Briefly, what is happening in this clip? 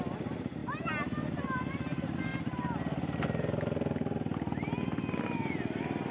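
A crowd of spectators chatters and calls out over the steady low running of a rally motorcycle's engine.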